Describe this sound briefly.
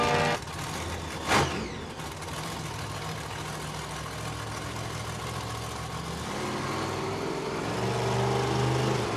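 Monster truck engine running hard, its pitch climbing and falling with the throttle, broken by several quick throttle lifts and re-openings.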